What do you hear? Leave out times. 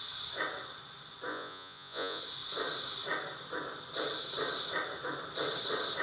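Sound decoder in an O gauge GWR 0-4-2 tank locomotive model, playing steam chuffs through its loudspeaker as the loco accelerates from standstill.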